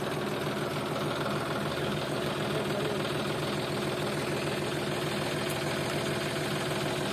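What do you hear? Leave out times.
Tractor engine running steadily at idle, an even, unchanging engine sound.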